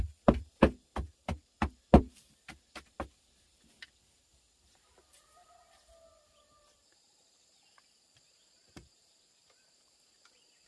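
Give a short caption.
A wooden stick tamping loose soil around the base of a bamboo post.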